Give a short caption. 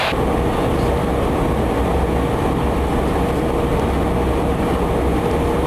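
Steady noise of jet aircraft in flight heard from inside the aircraft, with a constant hum.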